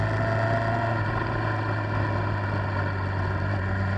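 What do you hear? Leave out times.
Motorcycle engine running at low, steady revs while riding, with a few brief rises in pitch, over a steady rush of wind and road noise.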